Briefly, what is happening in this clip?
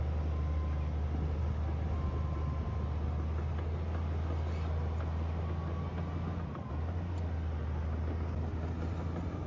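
LiuGong B160C crawler bulldozer's diesel engine running steadily under load as the machine pushes soil with its blade: a loud, even, low hum with mechanical noise over it.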